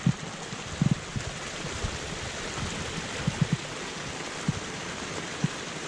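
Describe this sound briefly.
Small rain-swollen forest creek rushing and splashing down a little cascade over rocks, a steady rush of water.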